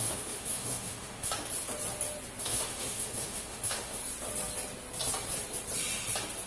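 DXD-50KZ liquid sachet packing machines running. They make a repeating metallic clatter with a burst of hiss a little more than once a second as each packing cycle comes round.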